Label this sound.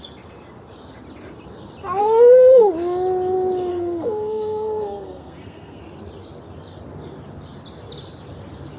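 human voice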